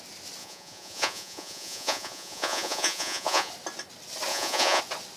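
Thin plastic grocery bag rustling and crinkling as aluminum pop cans are handled in it, with light clinks of the cans. Loudest about four and a half seconds in.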